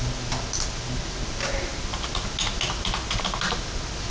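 Keys clicking as a phone number is typed in: a few scattered keystrokes, then a quick run of about a dozen in the second half.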